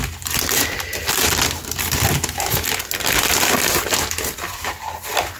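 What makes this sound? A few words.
cellophane bag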